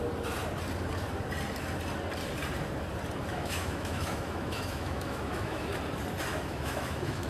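Busy buffet-restaurant ambience: a steady low hum under indistinct background chatter, with scattered light clinks.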